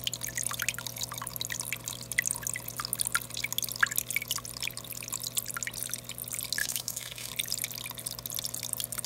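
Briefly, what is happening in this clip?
Small vivarium waterfall trickling and splashing into a shallow pool, a steady patter of many tiny irregular drips and splashes, over a constant low hum.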